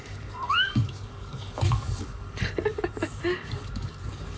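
A small dog playing with a baby on a foam play mat: a short rising squeal about half a second in, then scuffling and soft thumps, the loudest about one and a half seconds in.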